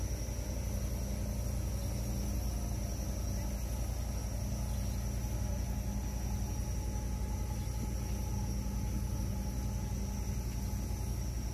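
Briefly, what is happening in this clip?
Purse seiner's onboard machinery running steadily: a constant low drone with an even hum that does not change.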